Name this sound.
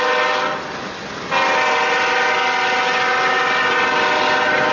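freight train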